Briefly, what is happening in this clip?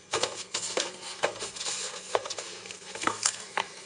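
Paper manuals and packaging being handled by hand.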